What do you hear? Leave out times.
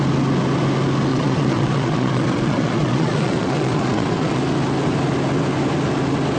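Helicopter engine and rotor noise heard from inside the cabin in flight: a loud, steady drone with a strong low hum.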